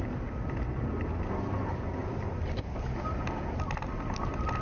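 A moving vehicle's steady low rumble of engine and road noise. A few sharp clicks come in the second half, and a thin steady whine starts about three seconds in.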